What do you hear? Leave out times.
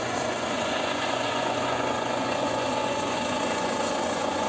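Eurocopter EC135 helicopter's turbines and rotor blades running as it lifts off the field and climbs away.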